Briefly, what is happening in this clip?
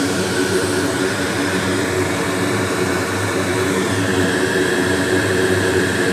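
Steady whirring hum and hiss of a bench blower fan running.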